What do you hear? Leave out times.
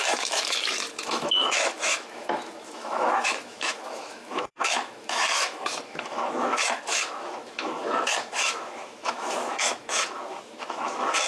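A long metal spoon stirring thick haleem in a large aluminium pot, scraping against the pot in repeated short strokes, often in pairs.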